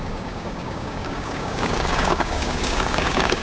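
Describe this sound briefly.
Car engine idling as a tyre rolls over a head of broccoli and a cauliflower.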